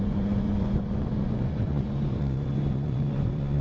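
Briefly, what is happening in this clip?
Yamaha N-Max 125 scooter's single-cylinder engine running at a steady cruise, its hum shifting slightly up and down in pitch, with wind rushing over the microphone.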